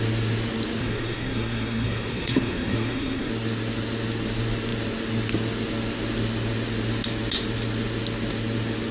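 Pliers clicking and snapping against the torn aluminium can of a burst electrolytic capacitor: a few sharp clicks, the loudest about seven and a half seconds in, over a steady low mains hum.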